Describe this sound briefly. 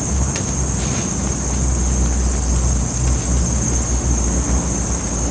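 Night-time chorus of crickets and other insects chirring steadily in high-pitched bands, over a low rumble. Two short sharp clicks cut through.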